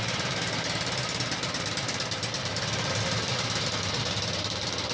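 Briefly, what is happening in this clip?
A small fishing boat's inboard engine running steadily at a low, even speed, with a rapid knocking beat, while the boat works the trap line.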